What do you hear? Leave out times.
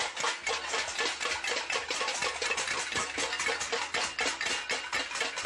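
Pots and pans being banged rapidly in a noise-barrage protest: a loud, dense metallic clatter that never lets up.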